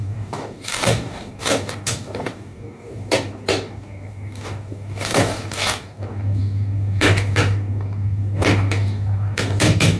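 Kitchen knife cutting through toasted pav buns, its blade clicking and scraping against a stainless-steel plate in a dozen or more short, sharp strokes at an uneven pace.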